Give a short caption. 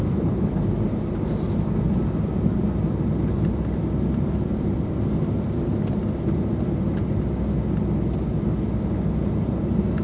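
1997 Land Rover Discovery's V8 engine running at low speed, heard from inside the cabin as it crawls off-road through snow. A few short knocks or clicks sound now and then.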